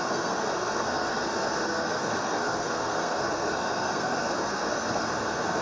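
Handheld propane torch burning with a steady hiss, its flame heating the blade of a hot knife.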